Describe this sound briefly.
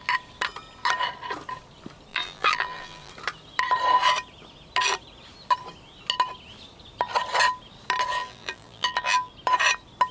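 Metal spatula scraping and knocking against a frying pan and a stainless steel bowl as food is scraped from one into the other. Many quick metal clinks, each with a short ringing tone.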